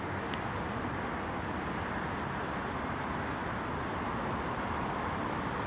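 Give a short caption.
Steady hum of distant city traffic.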